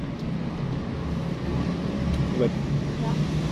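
Steady low rumble of road traffic, growing a little louder about halfway through as a vehicle passes.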